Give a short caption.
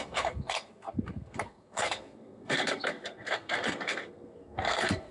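Irregular metal clicks and short scrapes of a bolt being slid along the channel of an aluminium IronRidge XR100 solar mounting rail and worked into a roof footing.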